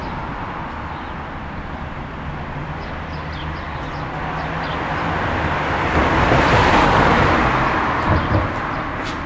Ex border Border between Slovenia and Italy - IN - OUT
traffic on the ex border between Slovenia and Italy
Gorizia GO, Italy, 7 June 2017, 11:00